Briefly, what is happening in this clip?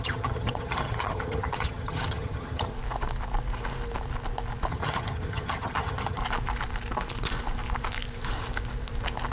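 Close-miked chewing and biting of a soft rolled dessert, wet mouth clicks and smacks, with a couple of sharper clicks just before it ends.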